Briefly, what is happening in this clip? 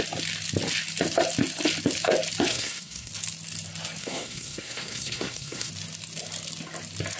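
Washed raw rice frying in hot vegetable oil, sizzling and crackling as it is stirred and scraped around the pan with a wooden spatula.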